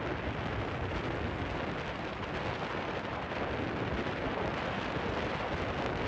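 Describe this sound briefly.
Steady wind noise rushing over the microphone aboard a Staten Island ferry, with the boat's running noise beneath; an even, unbroken rushing sound.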